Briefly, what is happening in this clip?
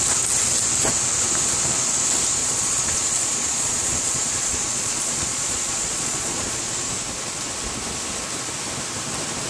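Steady high-pitched insect chorus, swelling and easing slowly, with a few faint clicks.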